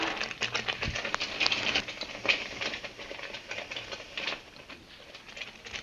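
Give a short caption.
Thick tomato sauce simmering in a pan.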